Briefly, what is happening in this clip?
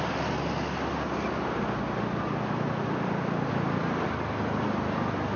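Steady road traffic noise from cars driving on a busy street.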